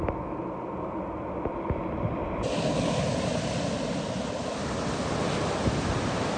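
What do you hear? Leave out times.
Ocean surf breaking and washing around shoreline rocks, with some wind on the microphone.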